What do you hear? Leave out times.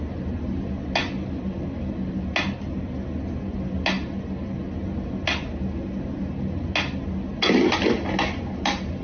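A thin stream from a tap running into a plastic bottle, with brief voices.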